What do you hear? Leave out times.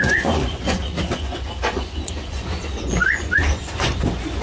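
Birds calling around a cattle corral.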